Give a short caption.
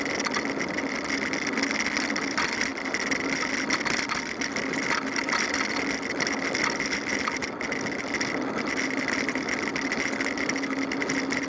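Bicycle rolling along an asphalt path, heard through a camera mounted on the bike: steady rolling noise with a constant hum and scattered small ticks and rattles from bumps.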